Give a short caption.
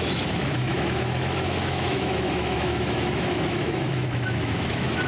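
Miniature amusement-park train running along its track: a steady low engine hum over a rolling rumble.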